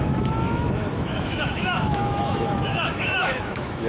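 Distant shouts of players across an outdoor soccer pitch, with one sharp click near the end.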